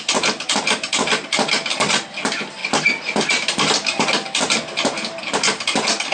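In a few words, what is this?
hand strikes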